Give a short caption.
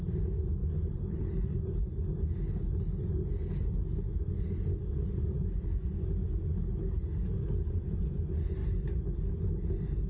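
Steady low wind rumble on the microphone and tyre noise of a folding bicycle rolling over smooth tarmac at speed, with faint clicks recurring through it.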